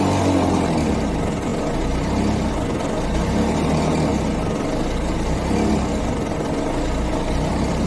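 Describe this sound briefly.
1993 LML Vespa Select's single-cylinder two-stroke engine idling steadily, its speed wavering slightly up and down a few times. The engine is running again after standing unused for 12 years.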